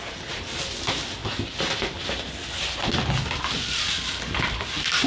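Light rustling and a few soft taps as sticker sheets and a plastic cutting mat are handled.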